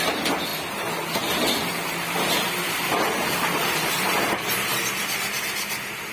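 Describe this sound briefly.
Cargo trucks driving onto a ferry over its steel ramp and grating deck.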